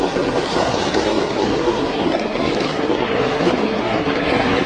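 Wind buffeting the camcorder's microphone: a steady, rushing noise.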